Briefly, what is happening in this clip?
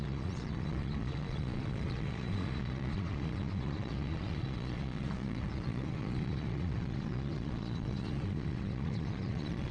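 Boeing 767 jet engines running at low taxi power: a steady rumble with a faint high whine held on one pitch.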